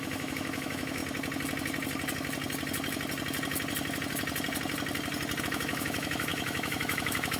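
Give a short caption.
Single-cylinder diesel engine of a two-wheel walking tractor running steadily under load as it drags a leveling board through flooded paddy mud.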